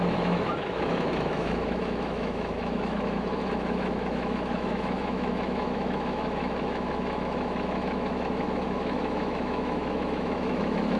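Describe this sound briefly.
Diesel engine of a Mack truck hauling a lowboy trailer, running steadily.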